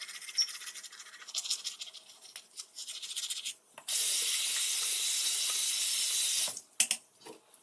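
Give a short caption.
Toothbrush scrubbing teeth in bursts of quick strokes.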